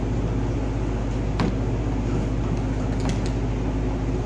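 Steady low background hum in a room, with about three faint clicks.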